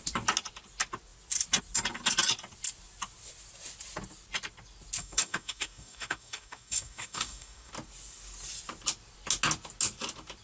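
Light metal clicks and taps from a ratcheting combination wrench turning a bolt and from steel hardware being handled, coming in short irregular clusters.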